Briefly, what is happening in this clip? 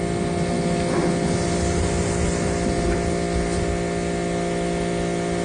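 Giraffe Tools wall-mounted electric pressure washer spraying through its wand.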